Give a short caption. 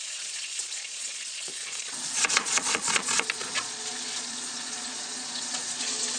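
Food sizzling in a hot frying pan.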